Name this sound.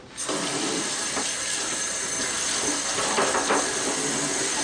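faucet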